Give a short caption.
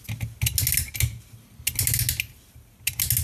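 A 1930 Meccano clockwork motor being wound up with its key.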